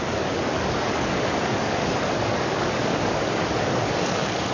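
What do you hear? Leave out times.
Steady rush of fast-flowing river water.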